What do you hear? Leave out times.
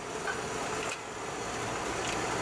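An 18-head isobaric rotary can filler and seamer running: a steady machine noise with aluminium cans clattering through the conveyor and star wheels, and a few sharper knocks standing out.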